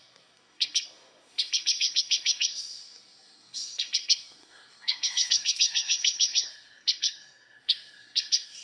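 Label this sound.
prinia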